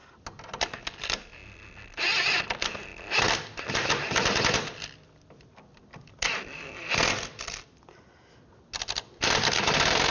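Cordless impact wrench hammering a nut down onto a suspension bolt, in several short bursts of rapid rattling with brief pauses between them.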